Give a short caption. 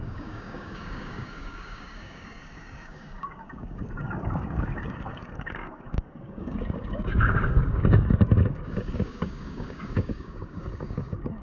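Scuba diver breathing through a regulator underwater.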